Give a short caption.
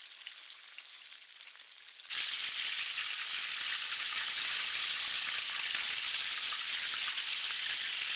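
Batter-coated chicken legs deep-frying in hot oil in a large wok.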